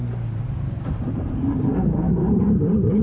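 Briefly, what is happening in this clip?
Kawasaki 1100 two-stroke jet ski engine under way.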